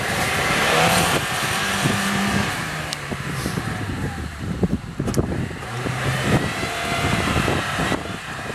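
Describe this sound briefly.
Chevrolet Niva's engine revving hard as the car ploughs through deep snow, the engine note repeatedly rising and falling as the wheels dig in, with many short crackles throughout.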